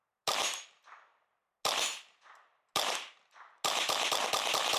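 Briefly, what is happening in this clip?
Unsuppressed Ruger 10/22 .22 rimfire rifle firing.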